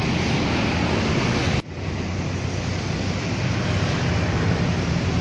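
Steady, loud roadside noise: traffic rumble mixed with wind on the microphone. There is a sudden dip about one and a half seconds in, where the recording cuts, and then the noise carries on.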